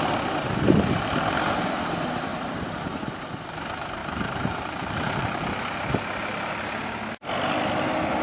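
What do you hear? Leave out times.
Farm tractor engine running as the tractor drives through a flooded, muddy paddy field.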